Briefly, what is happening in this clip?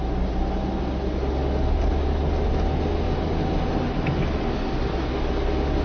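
Citroën XM on the move, heard from inside the cabin: a steady low engine and road rumble.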